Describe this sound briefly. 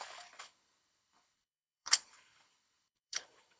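Hand pruning shears snipping grapevine shoots.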